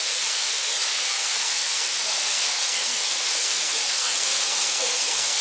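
Steady rushing of a waterfall cascading over rock into a pool, with faint distant voices near the end.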